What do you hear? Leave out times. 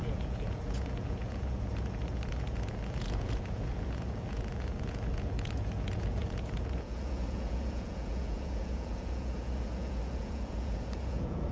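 Steady low rumble of a semi-truck's engine and road noise heard inside the cab.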